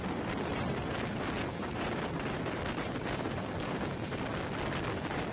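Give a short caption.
Loud, steady wind rushing over the microphone at the open window of a moving passenger train, over the rumble of the coaches running on the track.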